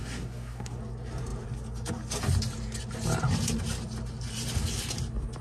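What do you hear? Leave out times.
Rubbing and scraping as a gloved hand works a manometer's rubber hose onto the pressure tap of a boiler's gas valve in a tight space.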